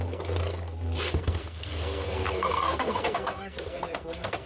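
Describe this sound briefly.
Two Beyblade Burst tops, Ultimate Valkyrie and Divine Belial, spinning in a plastic stadium just after launch: repeated sharp clacks as they hit each other and the stadium wall, over a steady low hum.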